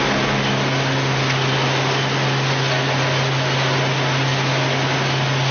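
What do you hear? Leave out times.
Steady hum and rumble of forging-shop machinery: a low, even drone with broad noise over it and no distinct hammer or press strikes standing out.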